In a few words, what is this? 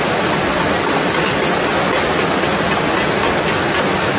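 plastic model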